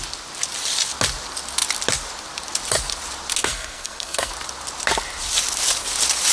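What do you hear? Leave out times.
Large Hemlock ARES survival knife chopping into a standing sapling trunk.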